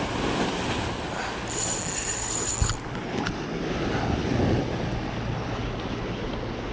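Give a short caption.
Wind buffeting the microphone and sea waves washing against breakwater rocks.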